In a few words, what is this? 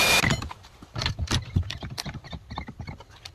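drill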